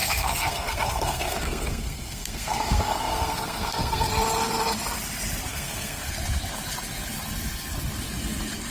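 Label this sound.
RC boat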